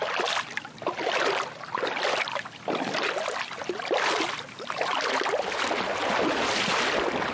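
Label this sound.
water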